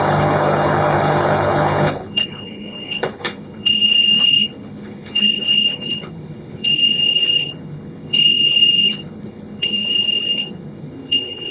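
LG Intellowasher 5 kg front-loading washing machine at the end of its cycle: its steady running hum stops about two seconds in, a couple of clicks follow, then six beeps about a second and a half apart signal that the wash is done.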